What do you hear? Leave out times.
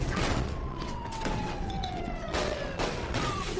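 A police siren wailing and falling in pitch, cut through by several loud sharp bangs: gunshots.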